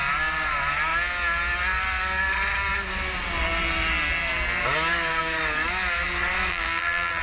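A 115cc racing motorcycle's engine, heard from on board, running hard: its pitch drops at the start and again about five seconds in, then climbs back up as it revs out of the corners. Wind rumbles on the microphone throughout.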